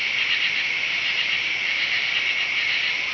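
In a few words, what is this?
insects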